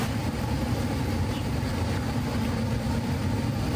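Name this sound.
frying oil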